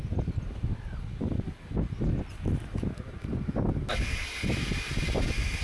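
Wind buffeting the microphone in irregular gusts, a low rumble. About four seconds in the sound cuts abruptly to a steady hiss with scattered low knocks.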